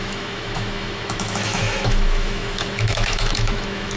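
Typing on a computer keyboard: a few scattered keystrokes, then a quicker run of keys near the end.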